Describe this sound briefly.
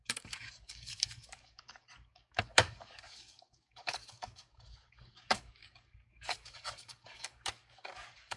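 Plastic clips of a laptop's bottom cover snapping loose one after another as a plastic pick and spudger pry around the edge: irregular sharp clicks and snaps, with scraping and handling rustle between them.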